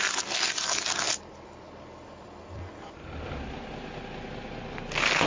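Car tyre rolling over ornamental Christmas balls, a loud crunching crackle for about a second that cuts off abruptly. A few seconds later, after a low rumble of the slowly rolling tyre, a second burst of crackling with one sharp crack as the tyre runs over a sealed packet.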